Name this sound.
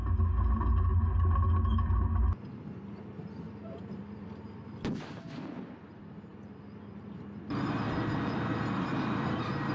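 armoured vehicle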